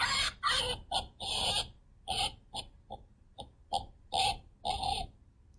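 Recorded pig oinks played through the small speaker of a wooden farm-animal sound puzzle: about a dozen short grunts in an uneven run lasting about five seconds.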